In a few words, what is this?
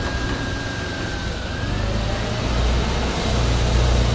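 elephant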